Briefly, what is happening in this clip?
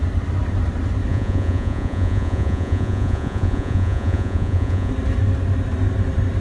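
John Deere 9500 combine's diesel engine heard from inside the cab: a steady low drone as the machine drives along a field lane, with faint steady whining tones above it.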